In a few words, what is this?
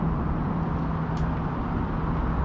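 road traffic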